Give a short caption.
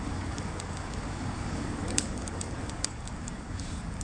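Large bonfire of scrap wooden boards burning with a steady low rush.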